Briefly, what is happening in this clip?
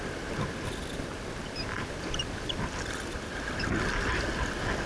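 Surf washing up and draining back on a sandy beach.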